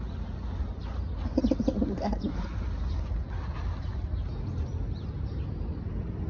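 Birds calling: a short, low, pulsing call about one and a half seconds in and a few faint high chirps, over a steady low rumble.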